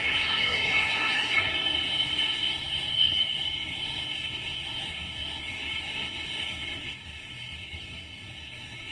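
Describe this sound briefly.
Freight locomotive air horn sounding the grade-crossing signal: two long blasts, a short one and a final long one, each a chord of several tones. Afterwards the train rolls through the crossing with a steady noise of wheels on rails as the freight cars pass.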